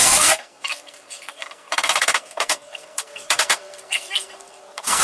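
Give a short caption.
Scattered knocks and clatter of a 2x4 being handled against the wall.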